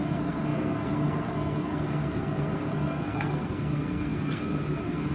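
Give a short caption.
Large industrial thermoforming (vacuum forming) machine running through its cycle, a steady mechanical hum with a low pulsing drone as its platens move, with a few sharp clicks.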